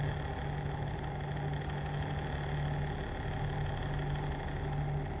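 A steady, unchanging low hum with a deeper rumble beneath it, like a machine running.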